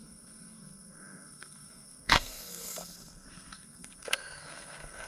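A slingshot fishing shot: a sharp snap of the released bands about two seconds in, followed by about a second of hissing as the line pays out from the spincast reel behind the arrow. A short click follows about two seconds later.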